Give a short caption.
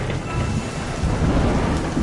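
Thunderstorm: rolling thunder rumbling in swells over steady heavy rain.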